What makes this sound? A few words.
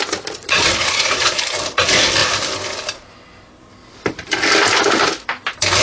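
ice and salt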